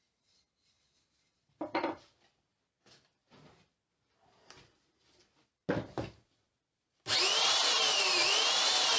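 A few short wooden knocks and clatters, then about three-quarters of the way in a Bosch belt sander starts up and runs loudly, its whine wavering up and down.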